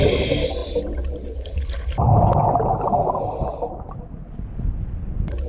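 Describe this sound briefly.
Muffled, wet gurgling and low moaning noises that come in surges.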